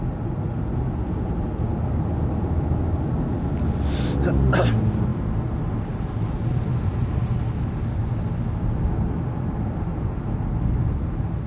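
Steady low rumbling background noise. About four and a half seconds in, one short sharp vocal burst from a person whose pitch falls steeply.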